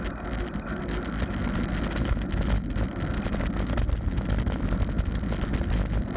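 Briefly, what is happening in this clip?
Loud, steady wind rush and road rumble on a camera riding on a moving bicycle.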